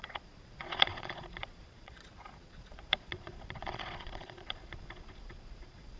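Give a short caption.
Underwater sound of a spearfisher diving over a rocky seabed, picked up by a camera underwater: scattered sharp clicks.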